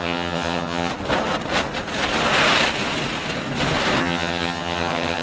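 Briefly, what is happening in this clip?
Wind rushing over the microphone of a motorcycle riding at speed, with uneven gusts and road noise.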